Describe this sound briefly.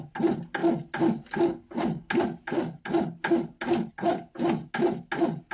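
Bread machine kneading a wet, gluten-free dough with its two paddles.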